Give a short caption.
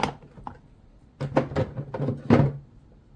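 Plastic and glass makeup items clicking and knocking as they are picked out of an acrylic drawer organizer and set into the divided compartments of a padded makeup case, in irregular runs of taps and clatter with brief pauses.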